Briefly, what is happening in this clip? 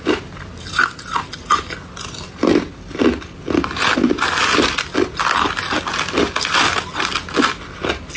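Hard crushed ice being bitten and chewed close to the microphone: a continuous run of sharp crunches.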